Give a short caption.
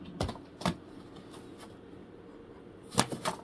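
Kitten's paws tapping and scuffing on corrugated cardboard packaging.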